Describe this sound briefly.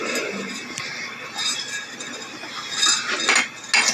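Glass and metal clinking as the glass bowl shade and bulb of a ceiling-fan light are handled: about five sharp separate clicks.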